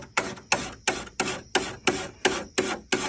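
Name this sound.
file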